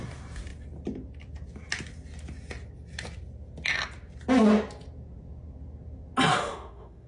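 Three short farts in the second half, each a brief burst; the middle one has a low, falling pitch. Before them, small clicks and knocks come from a toothbrush and toothpaste tube being handled.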